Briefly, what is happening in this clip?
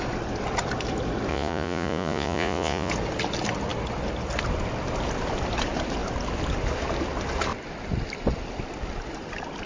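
Shallow seawater trickling and lapping over rocks and pebbles in a tide pool, as a steady wash with a few sharp clicks.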